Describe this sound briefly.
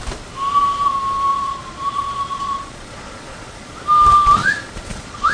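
A person whistling to a pet bird.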